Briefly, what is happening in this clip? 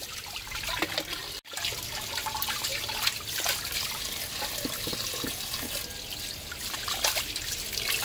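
Running water pouring and trickling into a large aluminium pot of beef trotters, with small splashes.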